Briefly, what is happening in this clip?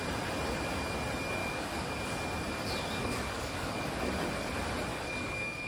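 Sawmill machinery running.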